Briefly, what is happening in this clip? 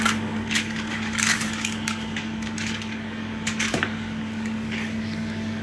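A steady low electrical hum in a kitchen.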